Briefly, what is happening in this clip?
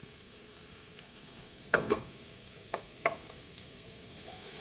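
Butter and roasted garlic sizzling in a nonstick frying pan as they are stirred with a wooden spoon.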